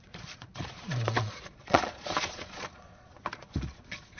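Paper and cardboard cut-outs being picked up and shuffled on a worktable: rustling with a few light clicks and clinks, plus a brief low murmur from a voice about a second in.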